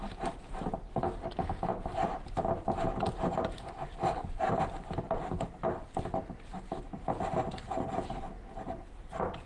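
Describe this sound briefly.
A silicone spatula scrapes and pushes thick, sticky cheese dough around a glass mixing bowl in repeated, irregular strokes, with the odd knock of the spatula or bowl against the glass.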